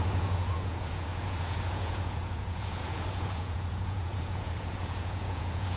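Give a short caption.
Wind buffeting the microphone at the waterside, with a steady low hum underneath.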